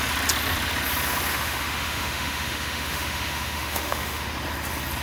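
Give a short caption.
An engine running steadily, a low hum under a steady hiss, with a few faint clicks.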